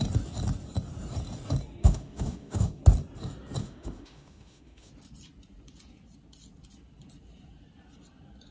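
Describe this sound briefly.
Wire whisk scraping and knocking against a glass mixing bowl in quick, irregular strokes as butter is creamed with sugar.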